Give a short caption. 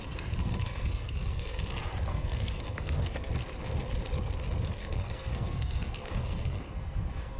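Wind buffeting the microphone over the rumble and crunch of bicycle tyres rolling on a gravel path: a steady rushing noise with scattered small ticks of loose stones.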